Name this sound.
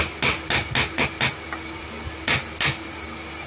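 hammer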